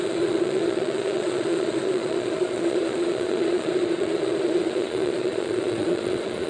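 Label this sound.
car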